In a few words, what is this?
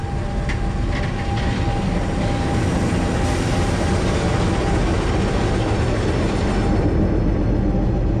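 train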